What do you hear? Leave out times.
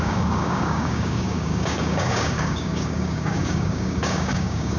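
Volvo excavator's diesel engine running steadily under load while it tears apart a wood-frame building: timbers crack and splinter throughout.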